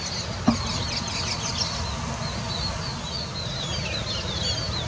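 Small finches, pin-tailed parrotfinches, giving many short, high chirps that overlap and come in quick succession, over a steady outdoor hiss. A single click sounds about half a second in.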